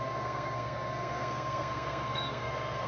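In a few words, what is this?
hot air station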